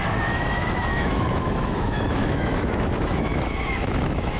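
Wind buffeting the microphone of a fast-moving open ride car, with the rumble of the car running along its track.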